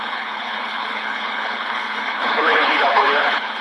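CB radio receiver putting out steady band static, with a faint, weak voice coming through the hiss from about two seconds in.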